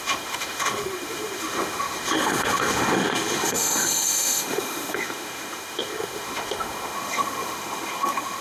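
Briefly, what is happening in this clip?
Underwater sound as picked up by a camera in its housing.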